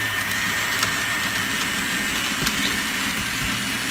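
TT scale model trains running on the layout: a quiet, steady whirring hiss of small locomotive motors and wheels on the rails, with a thin steady high whine and a few faint ticks. The MTB SW1200 on the outer track runs noisily, a fault its owner has not found the cause of.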